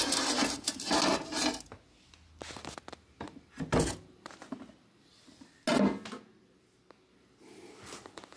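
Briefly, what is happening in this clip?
A ceramic plate clatters and knocks against the rack and door of a toaster oven a few times.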